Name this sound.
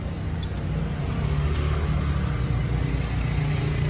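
vehicle engine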